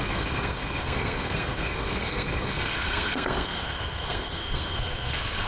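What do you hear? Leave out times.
Steady high insect chorus at two pitches, chirring throughout, with a few light clicks scattered through it.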